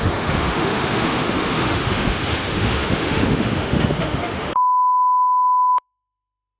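Ocean surf and wind buffeting the microphone, a steady rushing noise that cuts off abruptly about five seconds in. A single steady beep tone follows, lasting about a second, and stops sharply.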